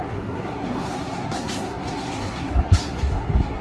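Steady low background rumble with cloth rustling as a satin garment is pulled down a patient's back, and a few soft thumps and a click in the second half.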